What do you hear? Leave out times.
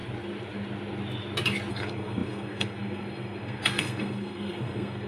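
Metal spoon stirring a thick curry in a wide metal pan, clinking and scraping against the pan at irregular intervals.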